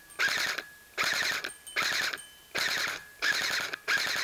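G&G Combat Machine Raider airsoft M4, an electric gearbox gun running on a LiPo battery, firing on full auto in seven short bursts of about half a second each. Each burst is a fast, even string of shots with brief pauses between bursts.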